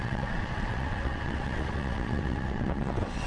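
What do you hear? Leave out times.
Wind rushing over the helmet or handlebar camera's microphone as a road bike descends at speed, with a steady whirr underneath.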